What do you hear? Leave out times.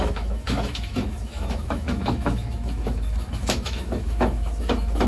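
Enclosed lifeboat's engine running with a steady low rumble, heard from inside the hull. Sharp knocks and clatter of gear sound over it.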